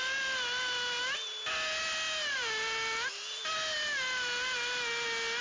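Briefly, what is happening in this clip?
DeWalt DCD996 brushless hammer drill boring a pilot hole into a concrete block with a new masonry bit, its loud motor whine sagging in pitch under load.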